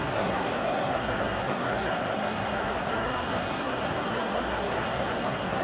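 McDonnell Douglas MD-11 freighter's three jet engines running steadily on the runway: an even rushing noise with a faint high whine, unchanging in level.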